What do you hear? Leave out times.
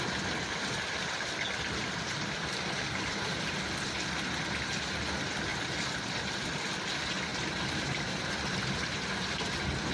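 Small hailstones and rain falling hard on a car's roof and windscreen, a steady dense patter heard from inside the car, with a low steady hum beneath.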